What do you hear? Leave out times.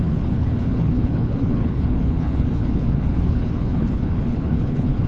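Steady low rumble of tyre and engine noise, heard from inside a vehicle moving at motorway speed.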